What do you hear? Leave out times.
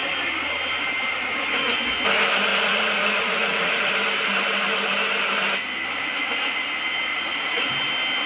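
Electric diamond core drill boring through an outer wall.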